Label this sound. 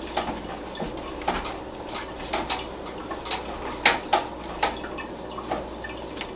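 boiling soup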